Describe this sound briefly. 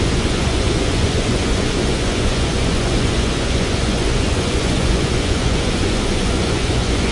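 A steady rushing noise, heaviest in the low end.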